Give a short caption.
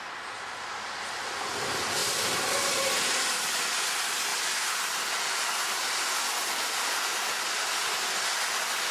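Freight train of container and tank wagons passing at speed: a steady rushing rumble of wheels on rail.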